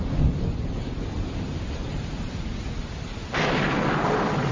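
Thunderstorm: low rolling thunder over steady rain hiss. About three and a half seconds in, a sudden, sharp crackling thunderclap breaks out and carries on as a long rumble.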